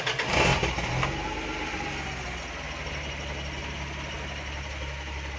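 Off-road truck engine catching just after being started, uneven for about the first second, then settling into a steady idle.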